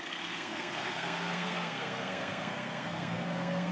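Diesel engine of a Rosenbauer L32A-XS aerial ladder fire truck pulling away. Its steady engine note rises a little in pitch about halfway through.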